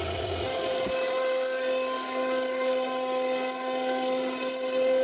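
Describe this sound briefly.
CNC router spindle running with a steady high whine while the cutter routes grooves in a wooden door panel.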